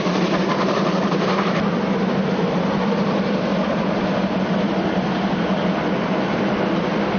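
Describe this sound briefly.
Heavy freight train of hopper wagons hauled by steam locomotives working hard under load: a steady, loud noise of the locomotives' exhaust with the wagons rolling and clattering over the rails.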